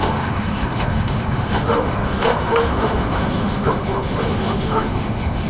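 Insects chirping in a steady, fast, even pulse, high-pitched. A few faint clicks and rubs come from hands pushing the fuel feed hose onto its plastic fitting.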